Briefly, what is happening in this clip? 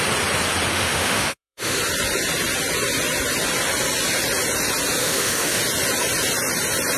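Steady rush of a waterfall cascading over rock ledges.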